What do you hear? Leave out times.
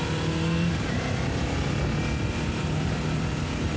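Kawasaki Ninja 400's parallel-twin engine idling steadily.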